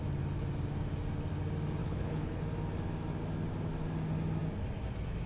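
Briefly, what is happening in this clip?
Motorcycle engine pulling away and accelerating.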